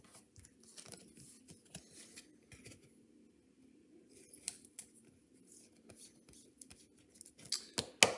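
Soft scratching and rustling of a sleeved baseball card being slid into a rigid plastic top loader. About eight seconds in comes a fast run of sharp clicks, about five a second, as a thumb flicks through the stack of cards in the complete-set box.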